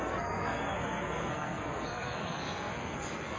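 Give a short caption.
Steady vehicle rumble.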